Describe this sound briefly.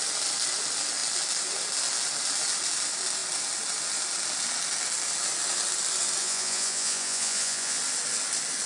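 Electric arc welding.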